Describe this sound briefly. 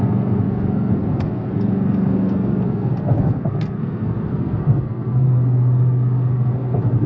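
Dodge Charger 392 Hemi V8 with a mid-muffler delete, cruising at highway speed from inside the cabin: a steady exhaust drone over tyre and road noise. The pitch steps down, up and down again as the revs change.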